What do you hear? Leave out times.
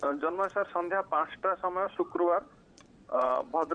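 Speech only.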